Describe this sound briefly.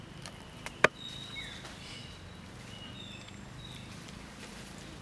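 Outdoor ambience: scattered short, high-pitched chirps, one of them falling in pitch, and a few sharp clicks over a faint low hum.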